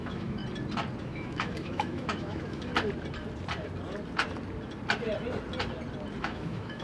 Triest, Italien - Trieste - Sailing port
Loose halyards hitting masts in some pretty strong wind blasts at a sailing port in Trieste, recorded on the steps in the quay wall.
[Sony PCM-D100 with Beyerdynamic MCE 82]